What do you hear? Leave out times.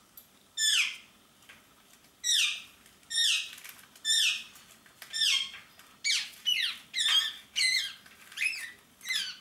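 Indian ringneck parakeets calling.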